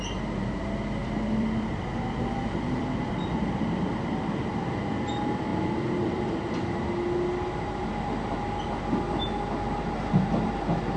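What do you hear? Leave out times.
Electric train pulling away and gathering speed, heard from inside the carriage.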